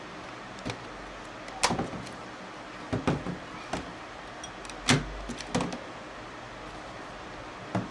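Irregular light clicks and knocks of plastic and metal casing parts being handled and pried as a Sony NX5 camcorder is taken apart, about ten taps in all.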